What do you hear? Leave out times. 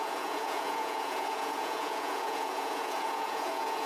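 7x12 horizontal metal-cutting bandsaw, driven by a motor taken from a Craftsman power hacksaw, running with its blade cutting through a roughly 1.5 inch round aluminum bar: a steady whine from blade and motor over the rasp of the cut.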